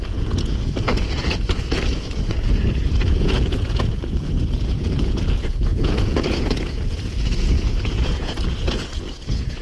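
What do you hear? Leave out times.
Mountain bike descending a dirt trail at speed: a steady low rumble of wind buffeting the microphone and tyres on the dirt, with frequent clicks and rattles from the bike over bumps.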